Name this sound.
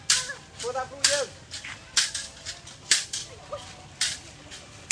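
claps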